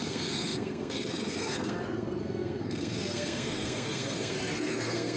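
Bicycle freewheel ticking rapidly as the bike coasts, dropping out briefly a few times when the rider pedals, over wind and tyre noise.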